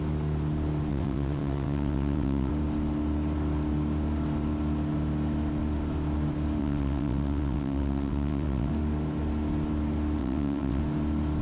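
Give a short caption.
Honda 8 hp twin-cylinder four-stroke outboard running steadily at a constant speed, pushing a loaded aluminum boat, over a hiss of rushing water.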